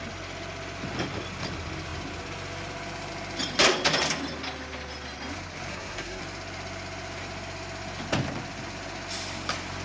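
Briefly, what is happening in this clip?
Recycling truck's diesel engine running steadily, with several sharp bangs.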